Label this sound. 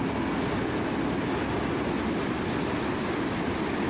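freight train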